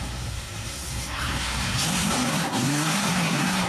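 Top Fuel dragster's supercharged Hemi V8 sounding in a short burst: it starts suddenly about halfway in, its pitch rises for about two seconds, and it cuts off shortly before the end.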